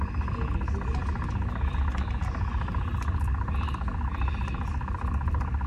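Small electric motor of a tumbler spinner running steadily with a low hum as the resin-coated cup turns.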